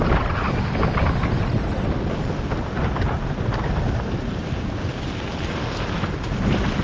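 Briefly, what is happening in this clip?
Wind buffeting a GoPro's microphone during a ski descent, with the hiss and occasional scrape of skis on groomed snow. It grows a little quieter as the skier slows.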